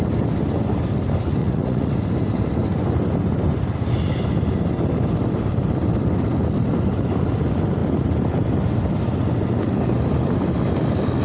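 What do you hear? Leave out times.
Steady motorcycle engine and wind noise while riding along a highway.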